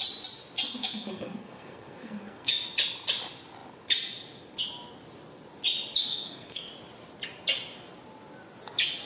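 A run of short, high-pitched chirps and squeaks, coming in quick clusters of two or three with short gaps between, about a dozen in all.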